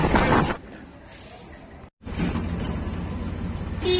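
Rushing noise of a moving train heard at an open barred carriage window, which cuts off less than a second in. After a short gap, steady street traffic with a low engine hum, and near the end a steady pitched tone sets in.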